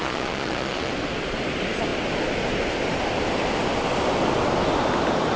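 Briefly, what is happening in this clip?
Ocean surf breaking on a sandy beach.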